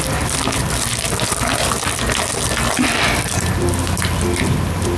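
Wet, sticky clear glue slime being squeezed and kneaded by hand in a glass bowl: irregular sticky crackling and squelching, busiest in the first few seconds and thinning out near the end.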